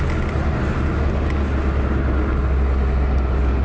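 Steady low rumble of a vehicle driving along a road at speed, engine and tyre noise heard from inside the cabin.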